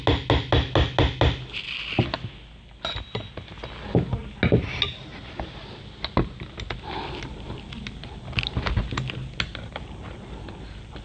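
A quick, even run of about a dozen light metal taps on a mobility scooter's front-wheel axle shaft, tapping it out a little so a spacer can go in, stopping about one and a half seconds in. Then a few scattered single knocks and clicks as the wheel and fork assembly are handled.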